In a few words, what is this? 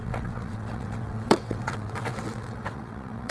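softball catch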